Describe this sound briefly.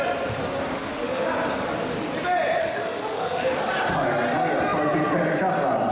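A basketball bouncing on a concrete court, with people's voices, shouting and chatter, going on throughout.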